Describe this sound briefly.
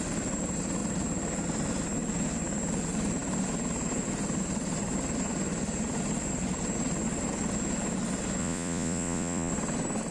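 Turbine helicopter running with its rotor turning.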